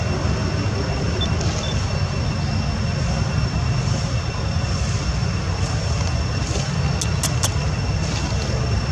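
Steady outdoor background noise: a low rumble with a faint steady high whine over it. Three quick clicks come close together about three-quarters of the way through.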